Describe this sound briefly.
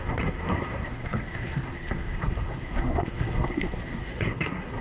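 Aerial fireworks shells bursting.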